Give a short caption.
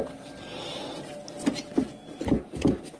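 A cotton cloth being tucked by hand over soybeans in a fermenter bowl.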